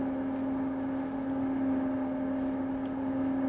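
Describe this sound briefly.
A steady low electrical hum with a few faint soft clicks of a man chewing a mouthful of burger.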